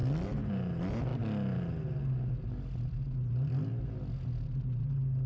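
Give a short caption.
Ford Capri 2600 RS's 2.6-litre V6 idling warm and revved in several short throttle blips, heard from behind at the exhaust.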